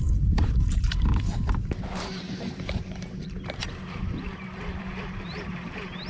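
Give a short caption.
Baitcasting reel being cranked in after a cast, a steady low whir.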